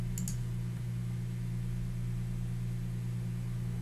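Steady low hum, a few fixed tones that do not change, with two faint clicks about half a second in.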